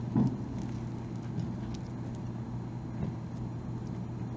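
A chain necklace with bezel-set pendants being handled and laid out on a table: one light knock about half a second in, then a few faint clicks of chain and settings. A steady low hum runs underneath.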